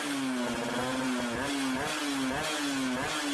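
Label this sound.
motorcycle engine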